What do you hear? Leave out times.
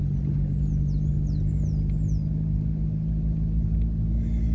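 Steady low rumble of a car on the move.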